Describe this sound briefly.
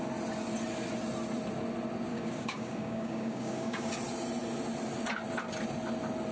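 JCB backhoe loader's diesel engine running steadily from inside the cab, with occasional knocks and clatter as the backhoe digs into stony soil.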